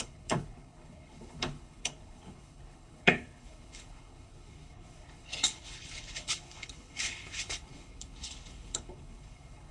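Hand tools clinking and knocking on the nut of a BMW E36 stabilizer link as it is worked loose or tightened: about a dozen irregular metallic clicks and clanks, the loudest about three seconds in.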